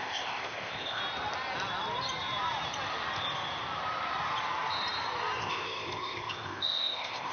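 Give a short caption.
Many overlapping voices of players and spectators in a large sports hall, with volleyball hits and ball bounces and short high squeaks scattered throughout.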